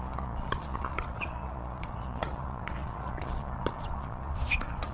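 Pickleball rally: the hollow plastic ball popping off paddles and bouncing on the hard court, sharp pops at uneven spacing about once a second or more, some with a brief ringing tail, over a steady low rumble.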